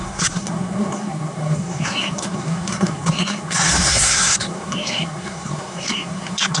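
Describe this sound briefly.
Power drill run in short bursts, drilling out a hole in an aluminum motor mount to take a bigger bolt; four bursts.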